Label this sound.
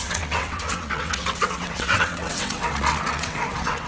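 dog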